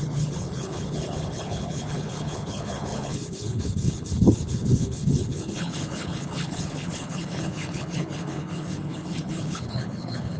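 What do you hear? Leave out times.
A metal blade scraping loosened rust off wet, acid-soaked steel car-jack parts in quick repeated strokes.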